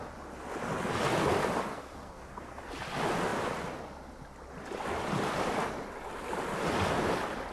waters' speak always surprise: on a slightly bent lakeshore waves come in blasts
Ignalina, Lithuania, 9 September, 13:55